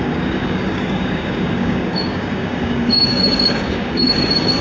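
Passenger train coaches rolling past with a steady rumble of wheels on the track. From about two seconds in, a high, thin wheel squeal comes and goes three times.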